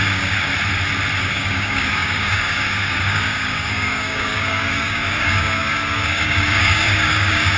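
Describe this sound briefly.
Polaris snowmobile engine running under way along a groomed trail, its pitch rising and falling with the throttle.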